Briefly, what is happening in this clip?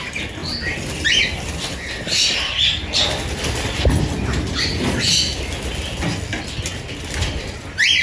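A flock of cockatiels chirping and calling in a stream of short, sharp chirps.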